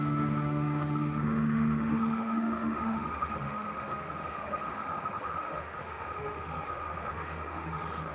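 A vehicle engine's steady low drone, several held pitches, that stops about three seconds in, over a continuous thin high tone and a low even hum of city traffic.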